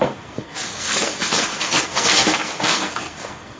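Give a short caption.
Rustling and light knocks of things being handled.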